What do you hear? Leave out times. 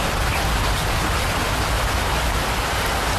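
Steady rain-like hiss and patter that holds even throughout.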